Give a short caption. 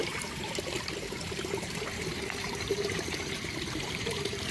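Small trickle of water falling over rocks into a shallow pool, a steady splashing dribble.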